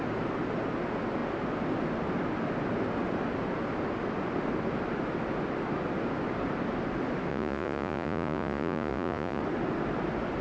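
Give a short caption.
Steady, unchanging background noise of an underground subway station with no train at the platform, with no rise or fall and no single events.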